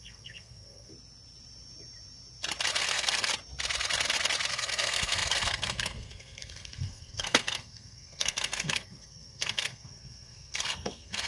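Camera shutters firing in continuous bursts of rapid clicks: a long burst of about three seconds starting about two and a half seconds in, then five or six short bursts. A faint steady high whine sits underneath.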